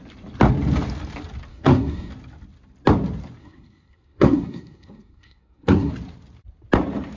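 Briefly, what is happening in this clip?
The rusted sheet-steel rear quarter panel of a 1973 Plymouth Scamp being kicked and struck over and over to break it off the body.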